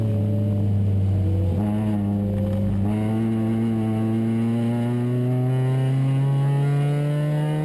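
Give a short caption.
In-car sound of a Chevy race car's four-cylinder engine under hard acceleration. The engine note climbs steadily and drops sharply several times at gear changes and lifts for corners.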